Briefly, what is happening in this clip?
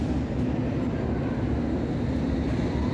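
London Underground S Stock train departing.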